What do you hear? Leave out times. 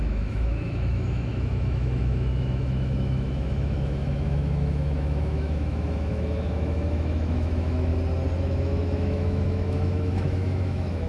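DAF DB250 Lowlander double-decker bus heard from inside, with loud axle whine.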